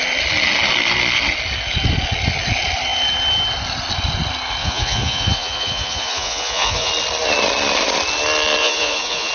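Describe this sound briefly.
Handheld electric rotary carving tool grinding the dead wood of a Chinese elm bonsai trunk: a steady high whine whose pitch keeps dipping briefly and recovering as the bit bites into the wood.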